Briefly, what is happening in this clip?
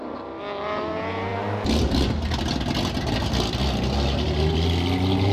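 Cars driving past with engines revving hard. A Lamborghini Aventador SVJ's V12 accelerates away.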